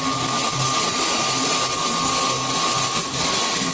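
Woodworking power tool running steadily in a timber workshop: a loud, even hiss with a constant high tone.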